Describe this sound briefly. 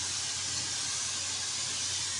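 Compressed-air siphon-feed paint spray gun spraying paint, a steady high-pitched hiss of air and atomised paint without a break.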